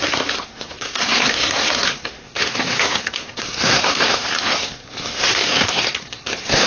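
Plastic packaging crinkling and rustling in repeated irregular bursts: a plastic mailer bag being shaken out and the antistatic component bags inside it sliding out and being handled.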